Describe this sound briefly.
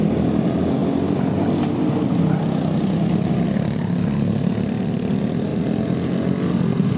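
Several Briggs & Stratton Raptor single-cylinder go-kart engines running together at racing speed, a continuous buzz whose pitch keeps rising and falling as the karts come and go past.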